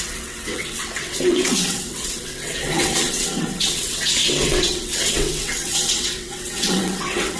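Shower running, its spray hissing steadily and splashing unevenly as a person washes under it.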